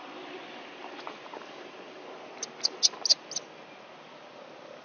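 Baby long-tailed macaque squeaking: a quick run of about five short, high-pitched squeaks about three seconds in, over a steady background hiss.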